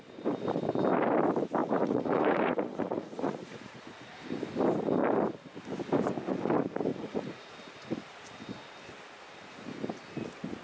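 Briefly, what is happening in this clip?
Gusty wind buffeting the camera microphone in irregular rushes.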